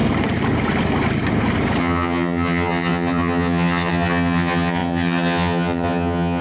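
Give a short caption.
Steady low motor hum from the fish-stocking truck, with water splashing and sloshing as trout are dipped into buckets.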